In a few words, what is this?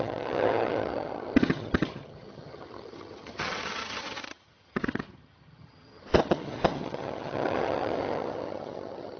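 firework cake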